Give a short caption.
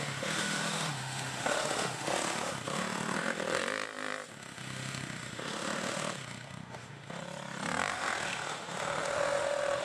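450 cc four-stroke motocross bikes running on the track, the engine note rising and falling as the throttle is opened and closed.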